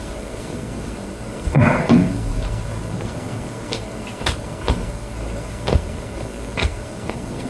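Baseball trading cards flipped one by one from hand to hand, each card giving a faint click or tap at an irregular pace. Two louder taps come a little over one and a half seconds in.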